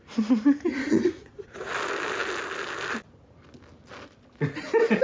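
A person slurping frothy cold coffee from a glass: one long noisy slurp about two seconds in, with short throaty vocal sounds near the start and near the end.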